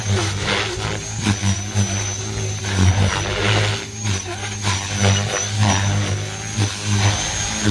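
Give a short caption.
Align T-Rex 470 electric RC helicopter flying hard aerobatics: main rotor blades whooshing and slapping under a steady high motor whine.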